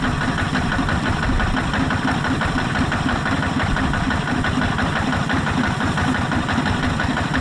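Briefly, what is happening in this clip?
Single-cylinder Kubota ZT155 diesel engine of a two-wheel walking tractor running with a fast, even clatter.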